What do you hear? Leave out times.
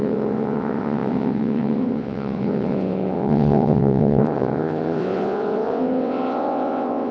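Ford Escort Mk1 rally cars' four-cylinder engines revving hard on a gravel stage, the pitch climbing and dropping again and again through gear changes, with tyre noise on the loose surface. Three passes in turn.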